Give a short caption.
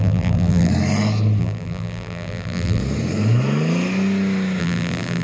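Dodge Ram pickup's 6.7 L Cummins turbo-diesel six running under load as the truck spins its tyres in snow.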